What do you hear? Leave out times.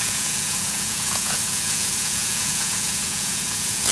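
Fish fillet searing in a hot pan, a steady sizzle.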